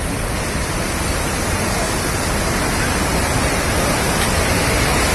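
Water overflowing a dam's long spillway and falling down its face, heard as a steady rushing noise.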